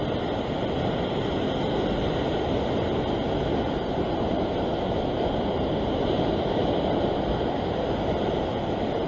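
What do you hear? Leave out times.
Steady noise of ocean surf washing over a rock ledge, mixed with wind on the microphone.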